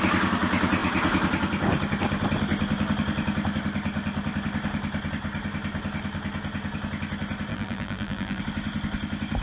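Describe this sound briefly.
Freshly rebuilt Honda XL250S single-cylinder four-stroke engine running.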